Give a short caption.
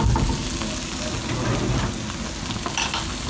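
Diced onion and green bell pepper sizzling in a nonstick wok.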